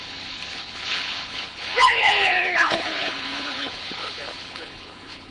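A person's long, drawn-out yell, starting suddenly about two seconds in and falling in pitch over nearly two seconds, with wind noise on the microphone throughout.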